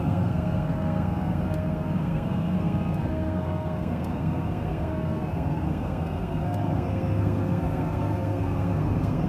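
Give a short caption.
Hydraulic excavator's diesel engine running steadily as the boom and bucket work, a constant low hum with a steady whine above it.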